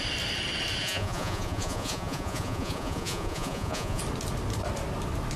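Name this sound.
vape pen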